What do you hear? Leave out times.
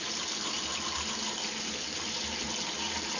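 Manual toothbrush scrubbing teeth over a steady hiss of a bathroom tap running.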